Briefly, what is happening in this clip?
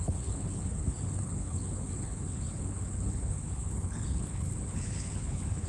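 Steady high-pitched drone of insects over a low background rumble.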